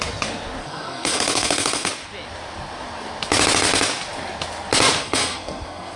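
Paintball markers firing in rapid strings. A burst of about a dozen shots comes a second or so in, another burst of about eight follows past the middle, then two single shots near the end.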